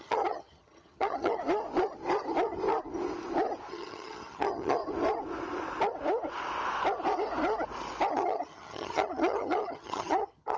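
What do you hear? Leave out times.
Dogs guarding a yard barking.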